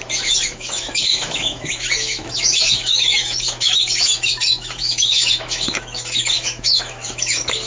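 Small plastic toy accessories clicking and rattling as they are handled and dropped into the compartments of a clear plastic organizer box, with quick irregular rustling throughout.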